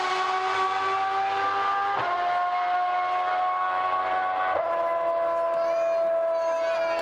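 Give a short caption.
Formula One car's high-revving V8 engine worked hard while the car spins in tyre smoke, its pitch wavering up and down.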